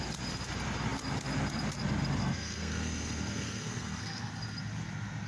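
Road-traffic noise: a steady wash of vehicle sound with a low rumble that drops away about two and a half seconds in.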